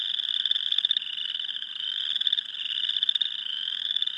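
A dense spring chorus of many small callers trilling together without a break: finely pulsed high calls that overlap and swell in and out.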